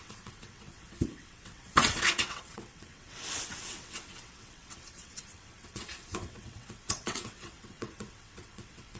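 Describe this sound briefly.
Scattered taps and scratches on a cardboard box as a finger scratches its side and a Siamese kitten shifts inside.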